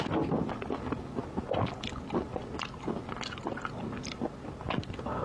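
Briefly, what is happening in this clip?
Close-miked eating sounds.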